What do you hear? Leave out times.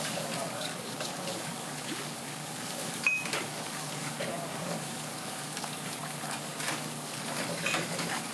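Busy kitchen background.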